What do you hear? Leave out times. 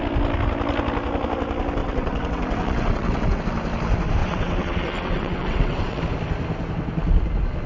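UH-1 Huey helicopter running, its turbine and rotor giving a steady drone with several held low tones.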